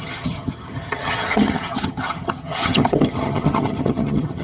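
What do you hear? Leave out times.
Cardboard boxes of trading cards being handled and unpacked: rustling and scraping with a dozen or so scattered knocks and thuds, over a steady low hum.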